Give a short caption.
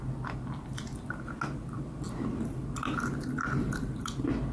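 Chewing of a dry lump of Tatar rose edible clay, with irregular crisp crunches as the clay breaks between the teeth.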